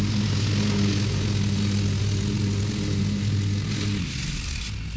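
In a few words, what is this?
lawn mower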